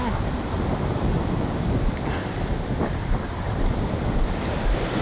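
Ocean surf breaking and washing up the beach in a steady wash, with wind buffeting the microphone in a low rumble.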